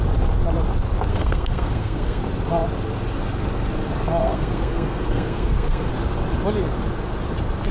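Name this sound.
motorcycle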